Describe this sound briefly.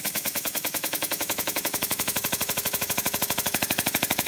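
Small model oscillating-cylinder steam engine running fast on steam from its boiler, its exhaust a rapid, steady, throaty chuffing.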